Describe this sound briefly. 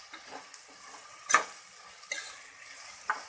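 A metal spatula scraping and clinking against an aluminium pressure cooker in irregular strokes, stirring chopped tomatoes and onions that are frying in oil and butter, over a faint steady sizzle.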